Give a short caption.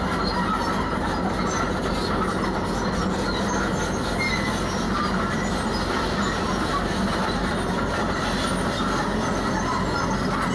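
Heavy crawler machine at work: its diesel engine runs steadily under the continuous grinding clatter of its steel tracks.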